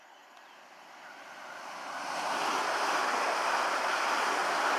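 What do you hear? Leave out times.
Class 450 Desiro electric multiple unit approaching and running past the platform.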